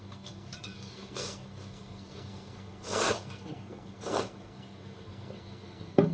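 Noodles slurped from a bowl in three short sucks, about a second and a half, three seconds and four and a half seconds in, the middle one loudest, over a steady low hum. A sharp knock near the end.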